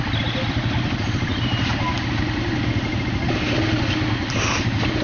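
Quad bike engine running at low revs as it pulls the machine over a rock, the revs picking up a little near the end. A brief knock sounds about four seconds in.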